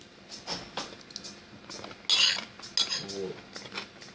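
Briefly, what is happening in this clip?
Metal fork scraping and clinking against a ceramic plate while scooping Olivier salad, with close-up chewing between scoops.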